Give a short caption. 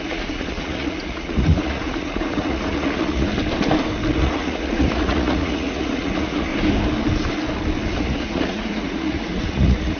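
Mountain bike rolling along a dirt trail: a steady rumble and rattle from the tyres and bike, with a few sharp thumps over bumps.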